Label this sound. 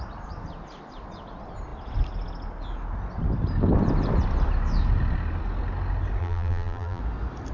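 songbird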